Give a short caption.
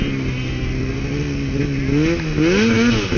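Arctic Cat mountain snowmobile's two-stroke engine being ridden hard through deep powder, the revs swelling and dropping again and again as the throttle is worked.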